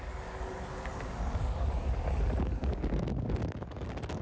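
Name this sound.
wind noise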